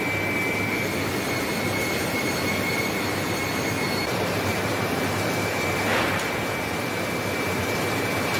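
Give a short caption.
Sawmill line machinery running: a steady mechanical din with a constant high whine, broken by a few sharp knocks.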